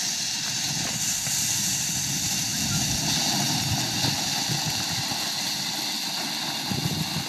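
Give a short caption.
A three-stage firework.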